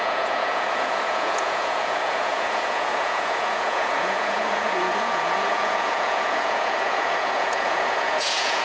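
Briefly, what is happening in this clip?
Rake of passenger coaches rolling slowly into a platform.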